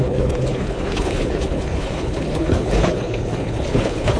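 Four-wheel-drive vehicle driving over a rough dirt trail: a steady engine drone with the body rattling and knocking over the bumps.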